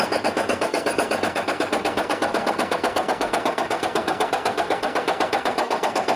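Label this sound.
hydraulic breaker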